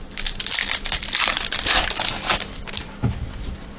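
Foil wrapper of a Prizm Draft baseball card pack being torn open and crinkled: a run of crackling rustles, sharpest just under two seconds in, then quieter handling of the cards.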